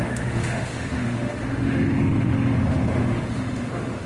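A car driving slowly past, its engine a low hum that grows louder about halfway through and fades near the end.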